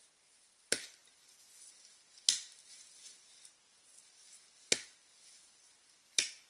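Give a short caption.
Axe chopping into the trunk of a standing conifer to fell it.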